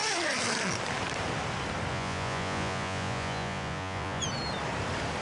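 Steady rush of sea surf. It is louder in the first second, where a falling tone sweeps down through it, and a faint high chirp comes near the end.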